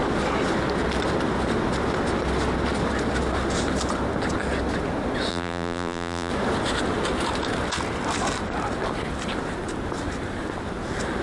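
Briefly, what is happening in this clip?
Footsteps crunching on a snowy path with rustling against a body-worn action camera.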